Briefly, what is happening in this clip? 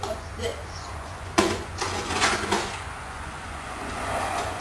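Handheld gas leaf blower being pull-started: several short rasping pulls of the recoil starter cord.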